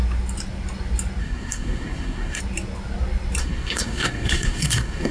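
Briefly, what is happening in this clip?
Multimeter probe tips tapping and scraping on a circuit board's pads and ground points during a continuity check: scattered faint small clicks.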